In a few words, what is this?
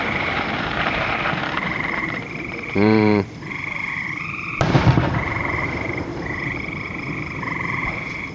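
fireworks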